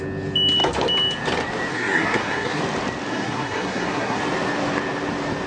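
A train coming into an underground station platform from the tunnel: its running noise swells about half a second in and stays as a steady rumble and hiss. Two short high beeps sound just before the swell.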